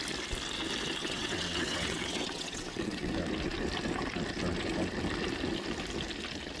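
Hot peanut oil bubbling and crackling steadily in an aluminium turkey-fryer pot as small pieces of duck deep-fry in it, growing somewhat fainter near the end.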